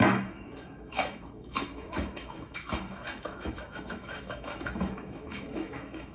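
Close-miked hand-eating sounds: fingers mixing rice, buffalo meat and dal on a steel plate, with chewing and small wet mouth clicks. A sharp click just after the start is the loudest sound.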